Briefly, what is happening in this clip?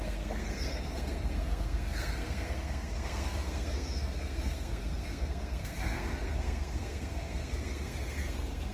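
Loaded BNSF coal train rolling past with a steady low rumble of wheels on rail, its SD70ACe distributed-power locomotives running at the rear.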